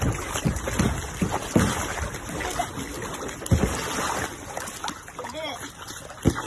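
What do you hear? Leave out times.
Pool water sloshing and splashing around an inflatable Airtrack Factory mat floating on it, with irregular soft thumps on the mat and faint voices in the background.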